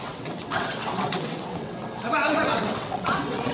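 Kabaddi players' feet thudding and slapping on foam court mats during a raid, with players shouting; the shouting is loudest a little past halfway.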